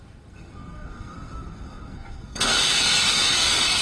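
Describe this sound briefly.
A low rush builds steadily.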